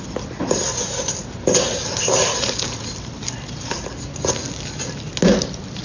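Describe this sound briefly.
Wet, high-hydration sourdough dough being kneaded and folded by hand in a stainless steel bowl: irregular sticky tearing and squishing, with a few sharp clicks against the metal bowl.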